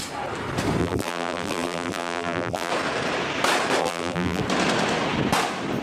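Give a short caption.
Barrett .50-calibre semi-automatic sniper rifles firing: about a dozen sharp shots at uneven intervals, some coming in quick pairs, each with a short echo.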